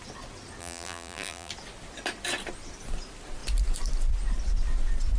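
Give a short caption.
Light clicks and knocks from lithium-ion battery cells and a paint marker being handled on a workbench.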